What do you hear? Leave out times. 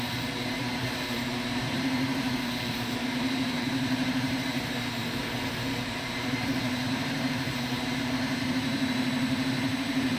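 Small handheld rotary tool with a sanding bit running steadily, grinding down the epoxy patch over a chip in an antique revolver's grip.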